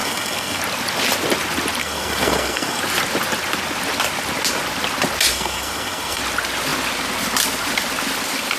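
A shallow creek running, with scattered crackles and snaps of twigs and stones underfoot; the sharpest snap comes about five and a half seconds in.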